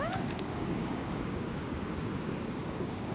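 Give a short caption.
Steady wind rumble on the microphone.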